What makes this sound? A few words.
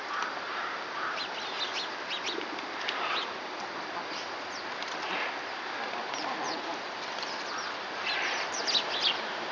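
birds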